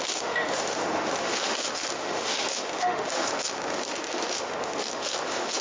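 Hands squeezing and shaping a raw ground turkey burger mixture into a patty: faint, irregular wet squishing and crackling.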